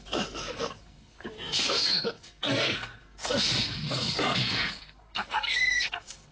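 A run of short, shrill cries and grunts in separate bursts, with a higher, rising cry about five and a half seconds in.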